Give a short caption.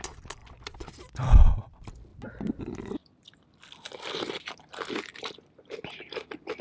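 Close-miked eating of spicy chicken: crunching bites and wet chewing.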